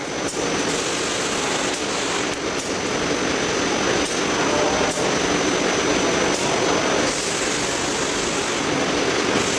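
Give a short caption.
NAVONA shopping-bag square-bottom folding and gluing machine running with a steady mechanical noise.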